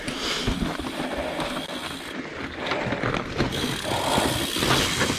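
Mountain bike freehub ticking rapidly as the bike coasts.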